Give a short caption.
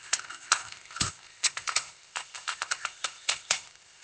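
Two Hasbro Beyblade Burst spinning tops clashing in a plastic stadium: rapid, irregular clicking as they knock together.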